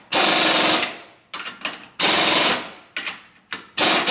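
Air impact wrench rattling on the U-bolt nuts of a Jeep's rear axle, in three runs of about half a second each with short blips between, as the nuts are tightened a little at a time so the U-bolt pulls in straight.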